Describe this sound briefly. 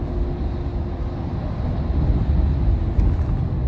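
Volvo B11RT coach heard from inside the passenger cabin while travelling: the six-cylinder diesel engine and tyre and road noise make a steady low rumble. The engine note dips and rises a few times as the load changes.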